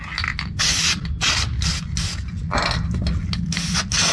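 Aerosol spray paint can sprayed in a rapid series of short hissing bursts.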